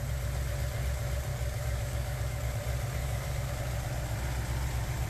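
Ford 351 Cleveland V8 idling steadily at full operating temperature, run hot to burp trapped air out of the cooling system.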